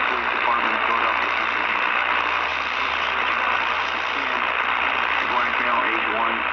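A voice reading a child abduction emergency alert over AM radio, heard through a small portable radio's speaker, with steady static hiss under it.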